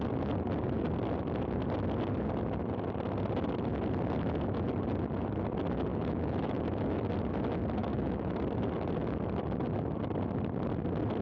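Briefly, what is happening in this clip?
Steady wind noise rushing over the microphone of a camera mounted on a bicycle descending a paved road at speed, mixed with the road noise of the ride. It runs loud and even, with no breaks.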